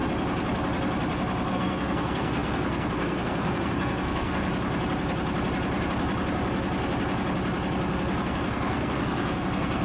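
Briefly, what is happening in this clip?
Fishing boat's diesel engine running steadily with a fast, even chugging.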